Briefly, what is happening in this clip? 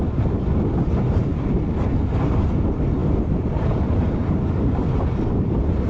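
Passenger train coach running at speed, heard from its open doorway.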